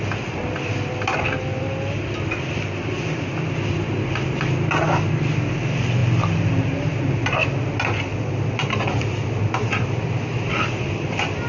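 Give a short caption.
Perforated metal spatula scraping and knocking against a metal frying pan while stirring mashed potato into a chicken samosa filling: irregular clicks and scrapes over a steady low hum and hiss.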